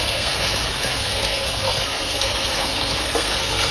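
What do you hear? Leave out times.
Steady sound of running water in a koi spawning pool, an even, unbroken rush with fine small ticks, like water flowing or splashing in continuously.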